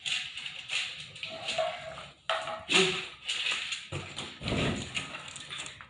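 Domestic cat meowing several times in short calls, begging to be fed.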